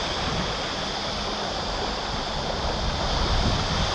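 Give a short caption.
Shallow river water running over a rocky riffle.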